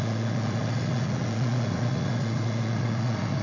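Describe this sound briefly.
International tractor engine running at a steady, even drone under load while pulling a chisel plow with 16-inch sweeps through sod, heard close up from the tractor.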